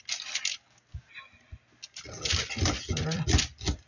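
Kitchen knife slicing the rind off a whole pineapple: crunchy cutting strokes with sharp clicks, a quieter pause about a second in, then a busier run of cutting in the second half.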